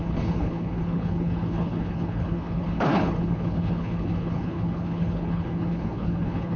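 A single sharp knock about two and a half seconds in, over a steady low hum.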